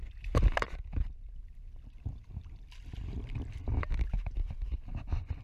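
Water splashing and sloshing close to the microphone at the side of a boat, with a loud splash about half a second in, then more continuous splashing as a hand reaches into the water after a fish at the surface.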